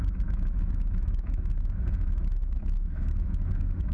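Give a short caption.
Polaris 900 side-by-side driving over a rocky dirt trail: a steady engine drone with a heavy low rumble and a constant light rattle and clatter from the rough ground, picked up by a camera mounted on the hood.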